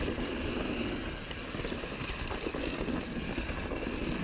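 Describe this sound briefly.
Mountain bike riding fast down a rough dirt trail: tyres on dirt and roots and the bike rattling over bumps, with wind on the camera microphone.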